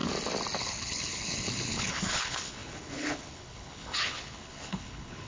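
A few brief rustles and light clicks from hands and a tool working at the open fill hole of a UTV's front differential. The loudest comes about one and a half seconds in, and a shorter one follows about three and a half seconds in.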